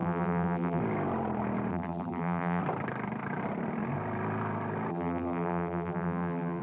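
An engine running steadily, its pitch dropping about a second in and climbing again between about four and six seconds as it changes speed.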